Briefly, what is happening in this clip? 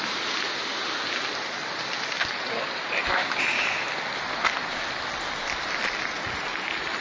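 Mountain bike rolling fast down a dirt track: a steady crackle and rattle of tyres on loose grit and the bike shaking over the bumps.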